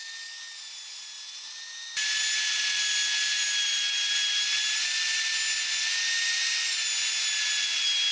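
Router spinning a flush trim bit as it trims a plywood edge: a steady high whine, faint at first and stepping up louder about one and a half seconds in.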